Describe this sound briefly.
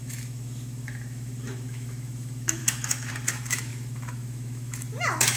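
Die-cast toy cars clicking and rattling against a plastic playset track.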